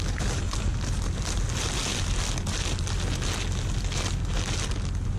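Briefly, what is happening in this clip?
Plastic trash bags rustling and crinkling as hands rummage through them, a steady crackle of many small clicks.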